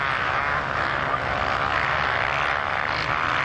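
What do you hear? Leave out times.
Many dirt-bike engines revving together, a dense wavering drone, over a steady low rumble.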